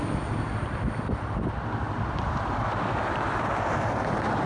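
Wind buffeting the phone's microphone outdoors: a steady, uneven low rumble, with a couple of faint clicks about a second in.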